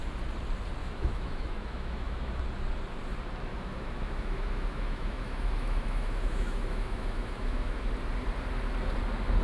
內灣大橋, Hengshan Township - next to the bridge
On the bridge, Traffic sound, stream